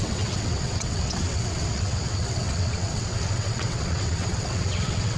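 Outdoor background noise: a steady low rumble with a thin, steady high-pitched drone above it, typical of insects, and a few faint clicks.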